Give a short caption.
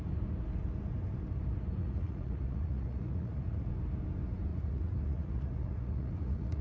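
Cabin noise of a Boeing 787-9 airliner landing: a steady low rumble of air and engines on final approach.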